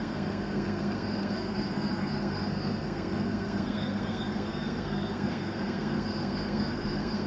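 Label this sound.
bench vise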